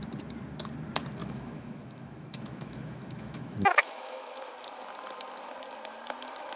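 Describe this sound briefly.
Scattered keystrokes on a computer keyboard, typing at an irregular pace.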